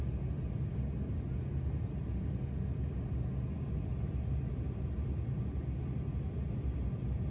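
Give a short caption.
Steady cabin noise inside an Embraer 195 airliner on its descent: an even low rumble of airflow and its GE CF34-10E turbofan engines, heard from a window seat beside the wing.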